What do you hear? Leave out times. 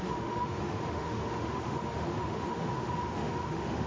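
Steady cabin drone of a Cessna 172's piston engine and propeller in flight, heard from inside the cockpit. A thin, steady high-pitched tone runs through it.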